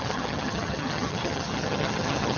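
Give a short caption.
Seasonal stream running full, swollen with rain and snowmelt, its water rushing steadily over rocks in a small cascade.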